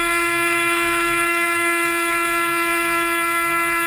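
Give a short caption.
RC flying wing's motor and propeller running at full throttle, a loud steady whine with many overtones, heard from a GoPro mounted on the plane. The pitch holds nearly level and drifts only slightly lower through the flight.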